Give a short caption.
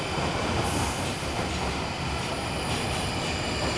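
London Underground tube train coming out of the tunnel into the platform and braking to a stop, a dense rumble from wheels and motors.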